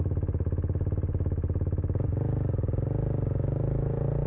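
KTM RC sport bike's single-cylinder engine running under way, with a pulsing exhaust note. The note changes about two seconds in, then the revs climb slowly.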